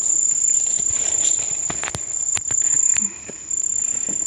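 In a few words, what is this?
insect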